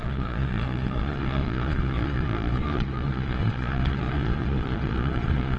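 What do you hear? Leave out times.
O gauge model train rolling around the layout, a steady rumble of wheels on track and running gear heard from a camera riding aboard the train.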